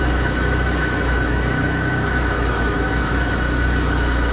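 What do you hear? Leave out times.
A motor running steadily and loudly, with a low rumble and a constant whine.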